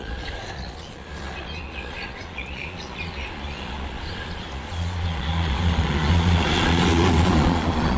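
Outdoor background noise with faint bird chirps in the first half, then a rushing noise that swells to its loudest about seven seconds in and fades again.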